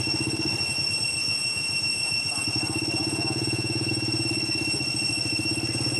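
An engine idling with a steady low, pulsing rumble that grows louder about three seconds in.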